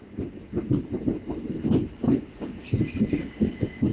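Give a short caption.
Southern Class 377 Electrostar electric multiple unit running into the platform, its wheels and pickup gear clattering in a quick run of knocks that grows louder and denser as the carriages pass close.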